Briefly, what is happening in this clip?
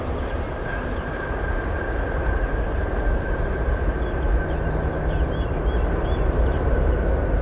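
Twin-engine widebody jet airliner rolling out after touchdown: a steady low jet rumble with a thin high engine whine over it, slowly growing louder.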